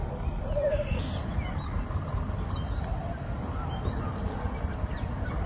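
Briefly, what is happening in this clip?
Outdoor wetland ambience.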